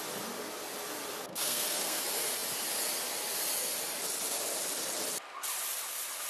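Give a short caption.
Hand-pump pressure sprayer spraying a fine mist from its nozzle.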